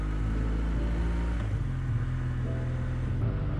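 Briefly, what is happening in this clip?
Motorcycle engine running under way.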